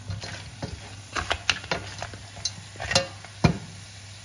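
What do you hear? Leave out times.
Crab pieces cooking in a pot with a steady sizzle that slowly gets quieter, while a spoon stirs them and clinks against the pot.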